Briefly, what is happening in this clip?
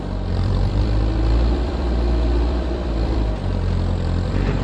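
Backhoe loader's engine running under load while its front bucket pushes crushed stone, the engine note dipping and rising several times.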